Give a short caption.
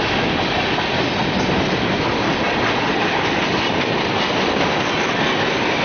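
Loaded freight cars of a passing freight train rolling by close at speed: lumber flatcars, gondolas, tank cars and covered hoppers, their steel wheels running over the rails in a loud, steady rumble.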